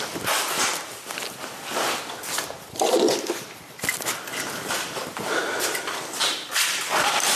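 Old, stiff aircraft wing fabric rustling and crackling in irregular bursts as it is handled and pulled loose from a wooden wing, mixed with footsteps on a floor strewn with fabric scraps.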